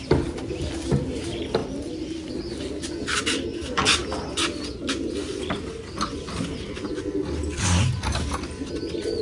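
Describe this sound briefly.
Domestic pigeons cooing continuously in a low, wavering chorus, with scattered sharp clicks and rattles from a wire pigeon cage being handled.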